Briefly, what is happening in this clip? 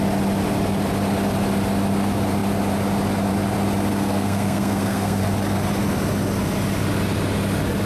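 Aeropro Eurofox light aircraft's engine and propeller running steadily in flight, heard from inside the cockpit: a constant low hum with a hiss of air noise over it.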